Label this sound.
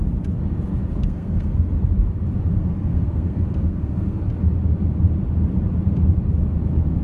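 car interior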